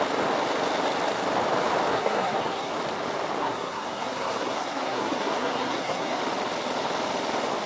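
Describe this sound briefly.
Dirt bike engine running under way, heard with wind rush on a helmet-mounted camera.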